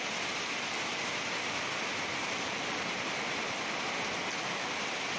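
Steady rain falling, an even hiss that holds level throughout.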